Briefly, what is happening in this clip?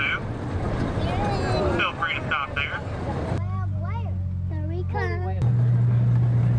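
Park tour train running, a steady low engine hum under indistinct voices of passengers.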